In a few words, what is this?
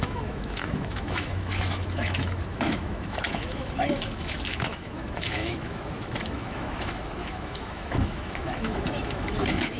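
car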